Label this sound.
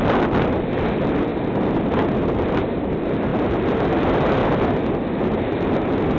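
wind noise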